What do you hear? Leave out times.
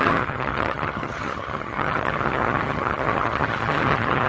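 Wind rushing over the microphone of a moving motorcycle, with road and engine noise underneath; the wind noise swells and eases several times.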